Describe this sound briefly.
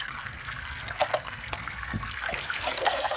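Water sloshing and trickling as a hand moves small toy cars about in a tub of water.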